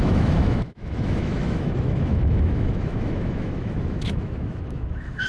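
Wind rumbling hard on the microphone of a motorcycle riding at speed, loud and low, with a brief break about half a second in. Near the end a steady high tone comes in over it.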